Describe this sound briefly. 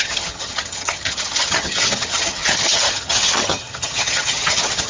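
Plastic wrap and bubble wrap crinkling and rustling as they are pulled off a scooter's handlebar grip, with many small crackles.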